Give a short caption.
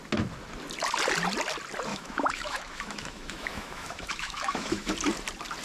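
Water splashing irregularly as a hooked Israeli carp thrashes at the surface and is scooped into a landing net.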